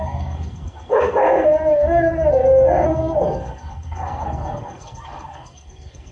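Baby crocodiles calling: several high, wavering calls overlap for about two seconds starting about a second in, followed by a few fainter calls.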